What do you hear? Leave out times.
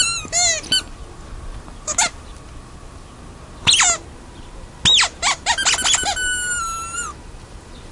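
A Jack Russell terrier chewing a squeaky toy football, which gives short, high squeaks at irregular intervals, some in quick runs of several.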